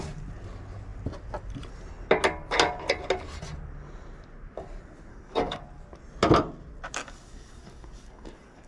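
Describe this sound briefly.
Irregular clicks, taps and knocks of tools and parts being handled during hand work on the unit.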